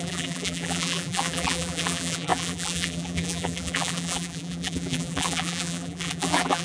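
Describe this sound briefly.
Crumbly concrete chunks being crushed and crumbled by hand over a metal pan: continuous gritty crunching and crackling.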